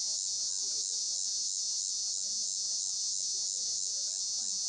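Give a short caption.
Steady, high-pitched insect chorus with a fast, even pulse.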